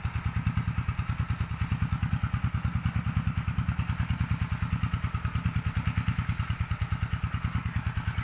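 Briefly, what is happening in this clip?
A small engine running steadily at an even speed, with insects chirping in quick repeating pulses on top.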